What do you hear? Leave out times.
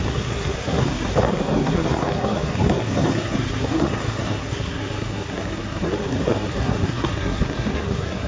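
Motorcycle engine running steadily, with a continuous low mechanical noise.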